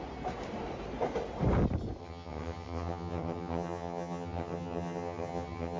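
JR East E235-series Yamanote Line electric train running into the platform close by, its wheels clacking rhythmically over the rail joints. There is a louder low rumble about two seconds in.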